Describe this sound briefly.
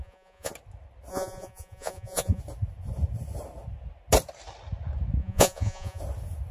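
Suppressed .45 ACP AR-45 rifle with a SilencerCo Hybrid suppressor firing a few sharp shots at close range.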